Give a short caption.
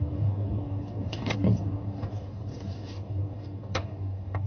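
Hand ratchet clicking in quick runs as bolts are wound in by hand, over a steady low hum.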